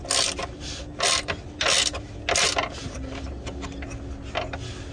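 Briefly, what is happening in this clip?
Irregular clicks, taps and rattles of plastic and metal parts being handled as a replacement hood sensor is fitted at the truck's hood latch, over a steady low hum.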